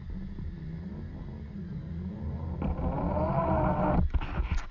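Low, wavering drone of a distant boat engine heard underwater. About three seconds in, a louder rushing sound of water builds as a monofin diver kicks past close to the camera.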